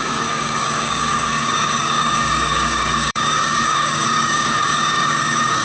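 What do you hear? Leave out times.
Metal lathe running steadily while a boring bar bores out a cast Caterpillar 342 water pump housing.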